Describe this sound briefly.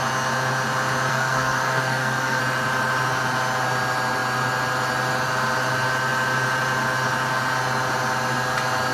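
Silvercrest stand mixer's motor running steadily as it kneads a yeast dough, an even hum with several held tones and no change in speed.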